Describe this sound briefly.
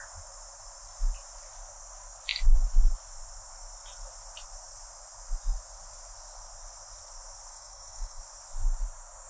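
Cicadas singing in a steady high-pitched drone.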